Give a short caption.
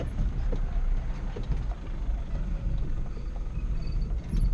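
Mazda T4000 tipper truck's engine running steadily, heard from inside the cab as the truck drives slowly over a rough dirt track, with scattered knocks and rattles from the cab and body.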